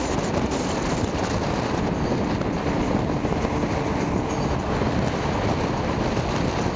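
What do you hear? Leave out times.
Car engine and road noise heard from inside a moving car's cabin: a steady, fairly loud rush with a faint engine hum underneath.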